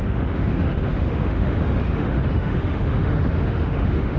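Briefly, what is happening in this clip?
Steady wind rush and rumble from riding a Kawasaki Z750S at road speed, its inline-four engine running underneath the wind noise on the microphone.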